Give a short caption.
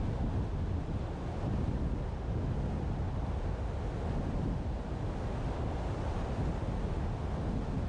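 Steady road and tyre rumble of a car driving, mixed with wind noise on the microphone.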